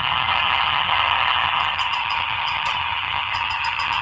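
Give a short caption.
HO scale model diesel switcher locomotive running along the track.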